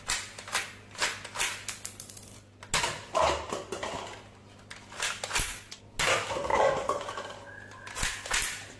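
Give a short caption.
Toy blaster firing single shots, about a dozen sharp pops spread irregularly with some in quick pairs, and paper cups rattling as they are hit and knocked down.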